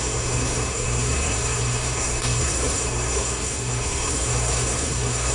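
Steady hum of a small electric motor driving a rotating display turntable, with one sharp click about two seconds in.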